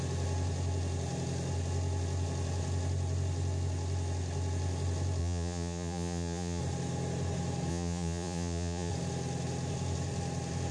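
Mitsubishi Lancer Evolution IX MR's turbocharged 4G63 inline-four, fitted with Kelford 272 camshafts, idling steadily with the hood open on its first start-up after the cam swap.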